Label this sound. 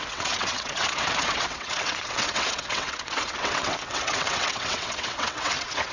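plastic bag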